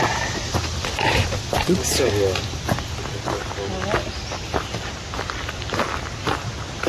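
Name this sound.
footsteps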